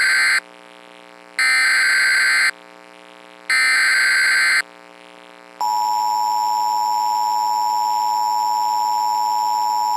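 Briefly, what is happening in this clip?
Emergency Alert System broadcast tones.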